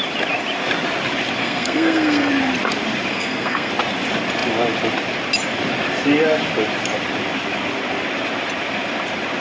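Steady rushing outdoor background noise with a few brief, low voice fragments. Several light clicks and clinks come from climbing gear being handled: ropes, carabiners and harnesses.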